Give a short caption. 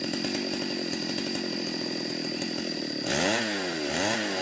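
Stihl two-stroke chainsaw cutting into a tree trunk.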